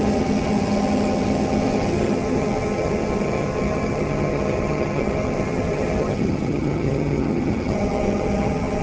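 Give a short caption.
Scania K320UA bus's diesel engine running continuously, its note changing several times as the engine speed shifts.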